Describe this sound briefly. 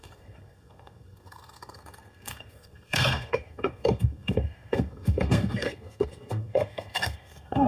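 A few faint snips of scissors through thin cardboard.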